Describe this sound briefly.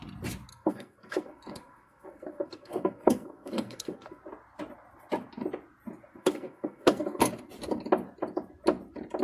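Irregular clicks, clinks and knocks of small metal car parts and tools being handled and fitted.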